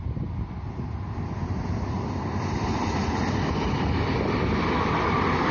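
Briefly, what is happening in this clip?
Old-type, low-powered six-coach diesel-electric multiple unit (DEMU) passenger train passing at speed.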